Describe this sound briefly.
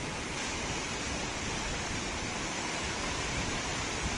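Muddy floodwater of a river in spate rushing and churning in standing waves past a bridge: a loud, steady rush of water.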